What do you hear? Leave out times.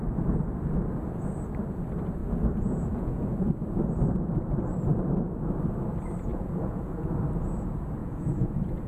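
Rolling thunder from an approaching thunderstorm.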